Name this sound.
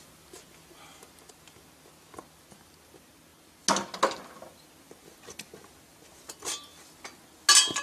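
bandsaw mill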